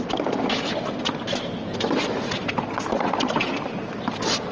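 Tennis rally on a hard court: racquets striking the ball back and forth, a sharp pop about once a second, over a low background murmur.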